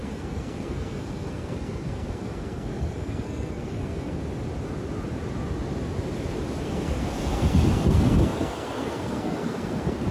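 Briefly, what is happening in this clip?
Ocean surf breaking on a sandy beach, a continuous wash of waves.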